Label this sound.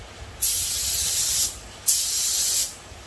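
spray gun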